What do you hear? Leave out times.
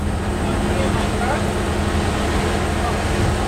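Heavy truck engine running steadily close by, a low hum under a broad rushing noise.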